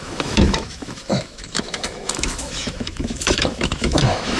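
Irregular knocks and rattles of a landing net, holding a just-caught peacock bass, being handled against a plastic fishing kayak, with one sharp knock about half a second in and a cluster near the end.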